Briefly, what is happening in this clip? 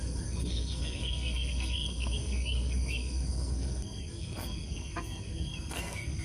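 Rural outdoor ambience: birds chirping in short quick runs now and then over a steady high insect drone.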